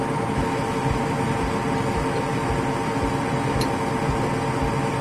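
Steady mechanical hum of a running fan or motor, even throughout, with one faint click about four seconds in.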